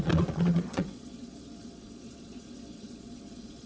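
Thick blended smoothie poured from a blender jar into a glass: a few glugs and clinks in the first second, then only a steady faint hiss.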